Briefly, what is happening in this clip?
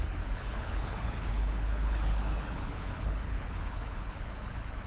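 City street traffic.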